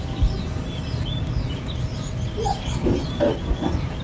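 Birds chirping in short, scattered calls over a low steady background rumble.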